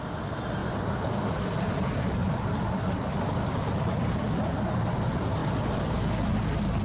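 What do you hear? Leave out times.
Steady outdoor background noise.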